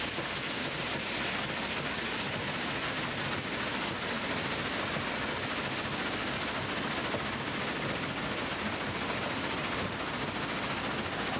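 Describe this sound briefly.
Railway track ballast machine working, with crushed-stone ballast pouring out beneath it onto the track bed over the running machinery: a steady, dense rushing noise with no distinct knocks.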